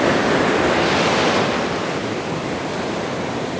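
Ocean surf breaking and the wash running up the sand, a steady hiss that is louder in the first second or so and then eases off.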